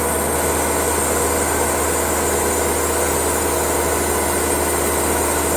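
Road roller's diesel engine running at a steady, even drone while the heavy drum rolls slowly forward.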